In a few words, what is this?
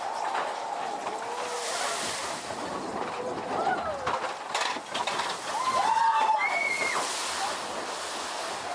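roller coaster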